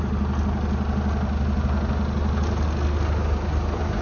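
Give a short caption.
Mercedes-Benz Actros 2445 tractor unit's six-cylinder diesel engine idling steadily, a deep even hum with no revving.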